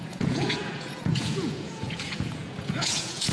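Sharp thuds echoing in a large hall: the stomps and landings of a martial artist's feet on the floor during a broadsword form. There are four, spaced unevenly, and the last two near the end are the loudest.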